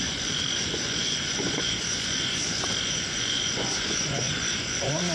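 Night chorus of frogs and insects: a steady high trill with a pulsing call that repeats evenly.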